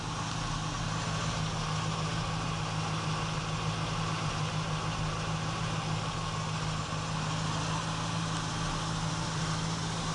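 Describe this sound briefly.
2002 Chevrolet Camaro SS's 5.7-litre LS1 V8 idling steadily.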